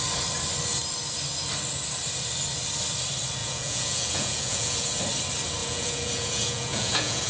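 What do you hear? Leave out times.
2ES5S electric freight locomotive hauling a freight train, approaching and passing close by as it departs: a steady electrical whine that grows louder as it nears.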